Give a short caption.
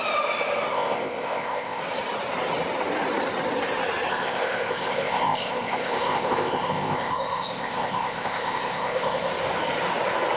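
A train running past on the rails.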